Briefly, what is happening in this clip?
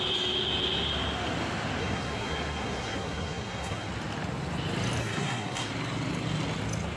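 City traffic heard from a moving motorcycle: steady engine and road noise.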